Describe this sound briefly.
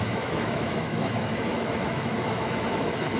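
Empty container flat wagons of a freight train rolling past at speed, a steady, unbroken noise of steel wheels on the rails.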